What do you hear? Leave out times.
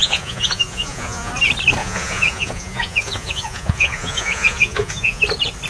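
Young Aseel chickens peeping and clucking in many short, high calls.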